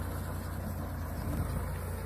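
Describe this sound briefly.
Tractor engine running steadily, a low rumble, while it pulls a Jawan baler working through straw.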